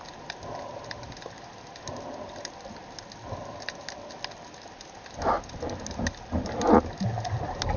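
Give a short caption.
Underwater crackle of snapping shrimp: scattered sharp clicks throughout.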